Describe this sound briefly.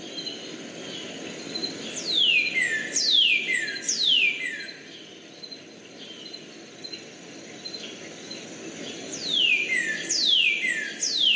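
Male northern cardinal singing: three phrases, each of three loud, clear whistles slurring steeply downward.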